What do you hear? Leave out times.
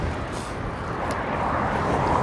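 Road traffic heard from a bicycle moving through city streets, with a steady rush of wind noise on an action camera's microphone.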